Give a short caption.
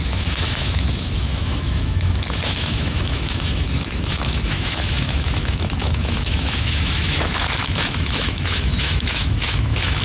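A thin plastic packet crinkling as white granules are poured and shaken out of it onto soil.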